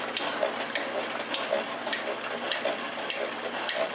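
Rhodes metal shaper, driven by an old Delta Rockwell motor, running on its lowest speed and taking a slow cut. A steady motor hum comes with a sharp, regular click a little under twice a second.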